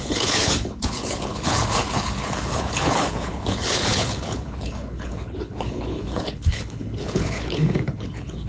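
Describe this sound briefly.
A person biting and chewing French fries close to the microphone, with scattered soft crunches and mouth sounds.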